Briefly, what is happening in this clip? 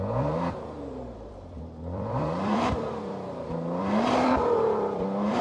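2016 Maserati Ghibli S Q4's twin-turbo V6 through its stock exhaust in Normal mode.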